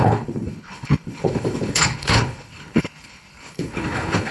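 Rummaging through hand tools and setting a set of metal combination wrenches down on the lift: short bouts of metallic clattering, with two sharp clinks about two seconds in.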